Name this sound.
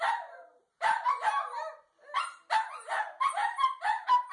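dog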